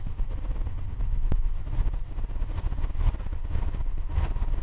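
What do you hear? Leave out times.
Steady low rumble of a moving vehicle heard from inside its cabin, loud.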